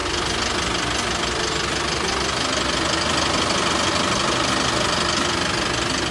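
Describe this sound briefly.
Mazda Titan truck's diesel engine idling steadily.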